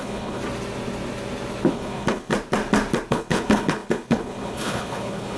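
Quick series of about a dozen light taps on a plastic egg mold packed with moist sugar, upturned on a cardboard cake round, knocking the sugar loose before lifting the mold. The taps come about one and a half seconds in and stop after a couple of seconds.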